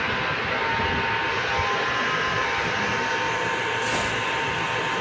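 Steady machinery drone during a large cruise ship's docking: a constant hum of several held tones over a wash of noise, with no change in level.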